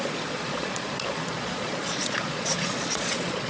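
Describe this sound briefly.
Ferrocerium rod scraped with a steel striker to throw sparks onto feather-stick shavings and light them.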